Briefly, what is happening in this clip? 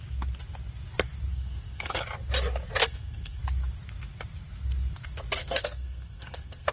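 Metal camping cook pot and lid being handled: scattered light clinks and knocks.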